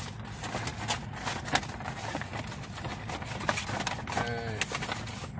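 Brown paper fast-food bag rustling and crinkling as a hand digs through the sandwiches inside, with irregular sharp crackles of paper.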